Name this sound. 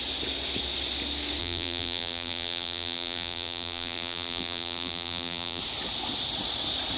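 cicada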